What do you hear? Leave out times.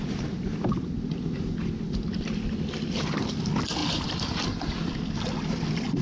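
A wooden pole knocking against a small fiberglass boat's hull, with water splashing as fish are flicked from the water into the boat. There are several sharp knocks over a steady low rumble.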